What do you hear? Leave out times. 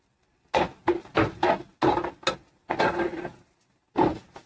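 A spoon stirring and scraping thick onion-tomato masala in a cooking pan, working the freshly added spice powders in. It comes as runs of quick knocks and scrapes with short pauses between them.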